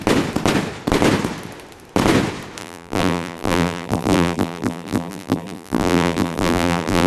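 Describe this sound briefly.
Funke Yggdrasil 100-shot fireworks battery firing.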